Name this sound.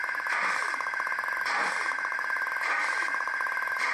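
model locomotive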